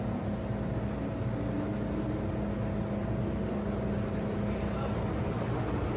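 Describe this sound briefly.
Steady interior hum of an MTR M-train standing with its doors closed, its air-conditioning and on-board equipment running, with a few steady tones over a dull rumble.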